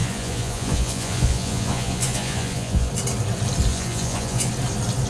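Halved potatoes sizzling as they fry in mustard oil in a metal kadai, being fried light golden. A steel spatula scrapes and taps against the pan a few times.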